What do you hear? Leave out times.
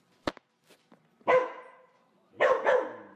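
A dog barking: one sharp bark.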